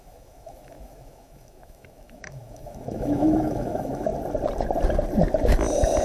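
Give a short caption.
Scuba regulator breathing underwater.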